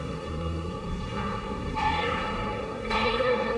Saint Laurent dAigouze - Place de la République.
The Bells, minidisc recording from 1999.